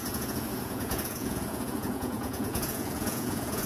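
Yamaha Byson motorcycle's single-cylinder four-stroke engine idling steadily, just after being started on the electric starter.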